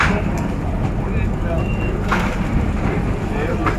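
Open-air market ambience: a steady low rumble with faint background voices and a few sharp clacks, one near the start, one midway and one near the end.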